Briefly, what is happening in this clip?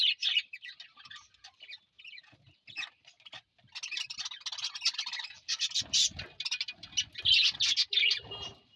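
A flock of budgerigars chirping and chattering, a busy warble of quick high notes that comes in bouts with short lulls between them.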